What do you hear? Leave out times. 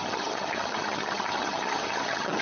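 Thick mustard-paste curry of ribbonfish and eggplant simmering in a frying pan, bubbling steadily. A metal spatula knocks against the pan a few times.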